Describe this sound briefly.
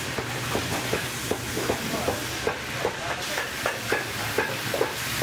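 Leather being skived.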